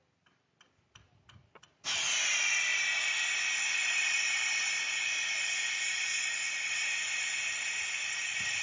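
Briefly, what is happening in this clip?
LPG refill can spraying liquid gas into a plastic bottle.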